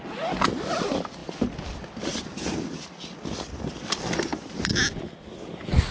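Nylon tent fly and mesh door rustling and crinkling as hands push the fabric open, in a run of short, irregular scrapes.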